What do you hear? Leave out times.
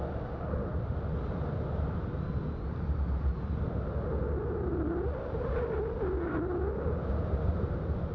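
Rushing wind noise on an action-camera microphone moving at about 60 km/h through the air, with a wavering whistle that rises and falls in pitch.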